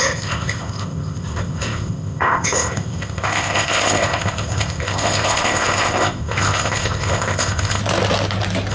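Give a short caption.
A spoon clinks and taps against ceramic bowls and a plastic zip-lock freezer bag as flour and salt go in.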